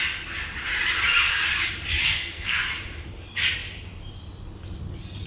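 Footsteps and rustling through weeds and mud: a run of irregular swishing crunches that stops about three and a half seconds in, over a low steady rumble.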